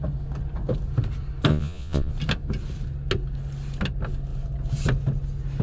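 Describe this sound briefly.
A steady low hum picked up over the headset intercom, with scattered sharp clicks and knocks from cockpit switches and controls being handled during pre-start checks.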